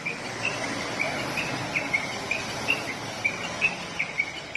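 A SANY reach stacker's diesel engine running with a steady low hum, under a rapid series of short high chirps, about two or three a second.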